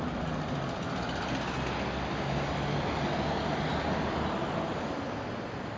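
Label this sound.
bus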